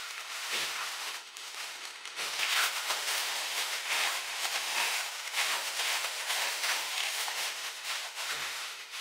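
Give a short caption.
Thin disposable plastic gloves crinkling and rustling as gloved hands knead and round pieces of floured pizza dough, with soft pats of dough on the mat.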